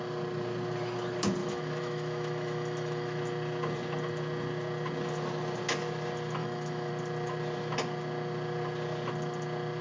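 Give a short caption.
Vintage black-and-white photobooth's machinery running.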